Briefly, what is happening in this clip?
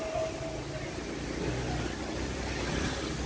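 Car engine running and road noise heard from inside the cabin as the car moves forward.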